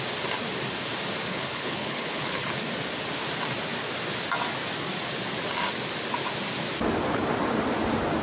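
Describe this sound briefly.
Knife chopping fresh parsley on a wooden cutting board.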